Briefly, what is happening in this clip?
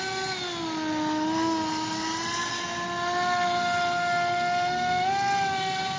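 Aquacraft Cajun Commander RC airboat's small engine and air propeller running with a steady high whine, the pitch dipping and rising as the throttle changes through its passes and turns.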